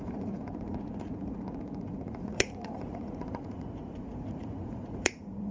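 Small parts of a GLO Hyper X2 device being handled during disassembly: two sharp clicks about two and a half seconds apart, with a few faint ticks between them, over a steady low hum.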